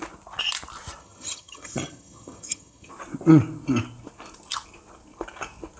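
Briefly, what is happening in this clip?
Close-up chewing of soft dumplings and tofu, with a stainless knife and fork scraping and clinking on a ceramic plate while the next piece is cut.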